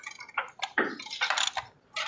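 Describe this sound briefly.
Hand ratchet wrench clicking in short, irregular spurts as a nut on a truck's engine or transmission mount bracket is turned.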